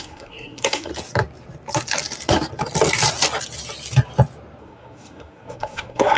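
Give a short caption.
Plastic shrink wrap being torn and peeled off a cardboard trading-card blaster box.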